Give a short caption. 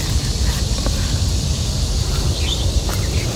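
A bottle gourd set down into a woven basket.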